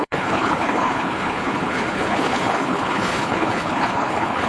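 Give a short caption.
Steady, even background hiss.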